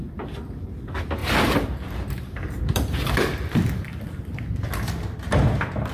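Screen door being handled, with a few scattered knocks and clicks from its frame and latch, and a brief rushing noise about a second in.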